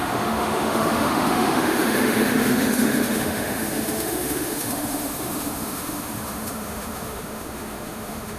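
YUMZ-6 tractor's diesel engine running under load as it pulls a hay rake past, growing louder to a peak about two and a half seconds in and then slowly fading as it moves away.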